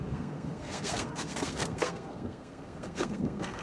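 Wind noise and handling noise on a camcorder's built-in microphone: a steady low hiss, with several short rustling scrapes between about one and two seconds in and again just after three seconds.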